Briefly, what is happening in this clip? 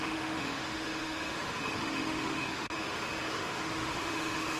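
1975 Hoover PowerDrive U6033 upright vacuum cleaner running steadily over carpet, a constant motor hum and whine with a slight rise and fall in level as it is pushed to and fro.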